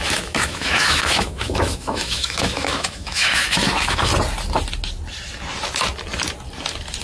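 Pages of a hardcover picture book being turned and handled: soft paper rustling with scattered light clicks, and a sharper tap about six seconds in.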